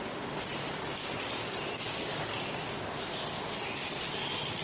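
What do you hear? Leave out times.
A steady hiss full of small crackles and ticks, like rain pattering on a surface, with a few faint short squeaky notes scattered through it.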